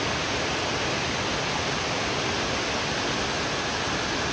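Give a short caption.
Mountain stream rushing and splashing over boulders: a steady, even roar of water.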